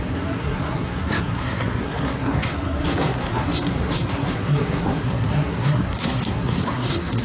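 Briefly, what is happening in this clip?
Dry onion skins crackling and rustling as they are peeled off by hand and with a small knife, with scattered short crisp clicks throughout. A steady low hum runs underneath.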